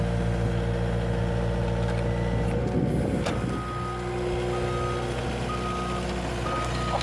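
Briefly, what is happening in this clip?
Bobcat T250 tracked skid steer's Kubota V3300 four-cylinder turbo diesel running steadily as the machine drives on gravel.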